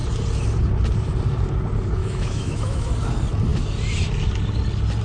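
Yamaha 75 hp outboard motor idling with a steady low rumble, with some faint clicks and light hiss over it.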